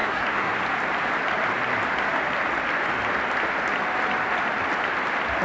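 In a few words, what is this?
applause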